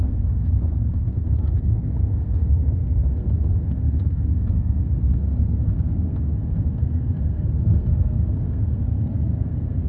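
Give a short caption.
Cabin noise of an Airbus A350-900 on its takeoff run and initial climb, heard from inside the cabin. Its Rolls-Royce Trent XWB engines are at takeoff thrust, making a steady, loud, deep rumble with faint steady tones above it.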